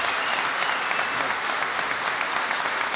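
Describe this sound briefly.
Large audience applauding steadily.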